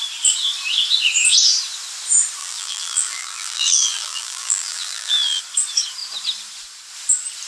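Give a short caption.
Small songbirds calling.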